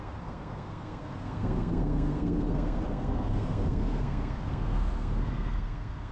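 Vehicle crossing the road bridge overhead: a low rumble that swells about one and a half seconds in and fades away over the next four seconds.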